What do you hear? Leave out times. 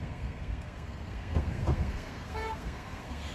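Road noise from a car driving at night.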